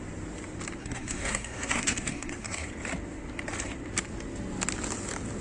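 Plastic spice-mix sachets (Ching's Schezwan Fried Rice Masala) crinkling and crackling as a hand pulls them from a shelf box. The crinkling breaks off abruptly near the end.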